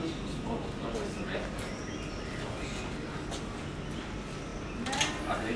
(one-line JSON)
{"title": "Spielfeld, Strass, Steiermark - station, waiting for departure", "date": "2012-06-03 14:45:00", "description": "quiet country side station on a sunday afternoon. everybody is waiting for the train to Graz.\n(SD702 AT BP4025)", "latitude": "46.71", "longitude": "15.63", "altitude": "260", "timezone": "Europe/Vienna"}